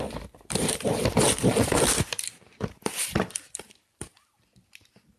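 Cardboard shipping box being handled and torn open: a burst of scraping, tearing and rustling about half a second in, then a few sharp knocks, after which it stops.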